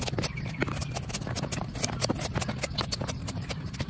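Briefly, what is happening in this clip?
Kitchen knife shaving the rind off a watermelon.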